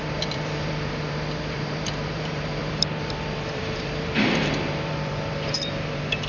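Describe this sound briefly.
Small metal parts clinking in the hand and against an aluminium engine block.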